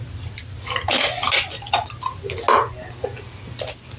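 A plastic water bottle being picked up and drunk from: scattered crackles and clicks of the plastic, the sharpest a little under three seconds in, with faint swallowing.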